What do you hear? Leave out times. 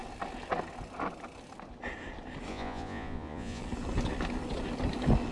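Mountain bike riding down a rough dirt trail.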